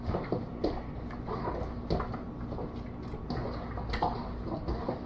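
Raw chicken pieces being tossed by a gloved hand in a stainless steel bowl to coat them in dry seasoning: irregular soft wet slaps and rustles of the meat, with small clicks against the bowl.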